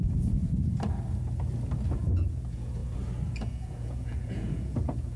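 Congregation stirring in a church hall after a hymn number is called: scattered knocks and rustles, with one heavier thump about halfway through, over a steady low room hum.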